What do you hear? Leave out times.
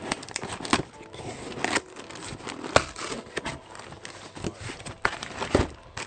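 A cardboard parcel being torn open by hand: packing tape and cardboard flaps ripping, with paper crinkling, in quick irregular rips and rustles.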